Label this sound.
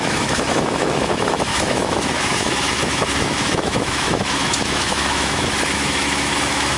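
boat engine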